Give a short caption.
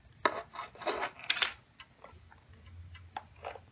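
Plastic screw-top lid being twisted open on a clear plastic cookie jar: a scattered series of irregular clicks, knocks and scrapes from the lid and jar being handled.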